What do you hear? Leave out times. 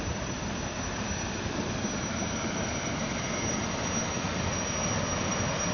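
Boeing 929 Jetfoil's gas-turbine engines and waterjets running, a steady high whine over a rushing noise of engine and water.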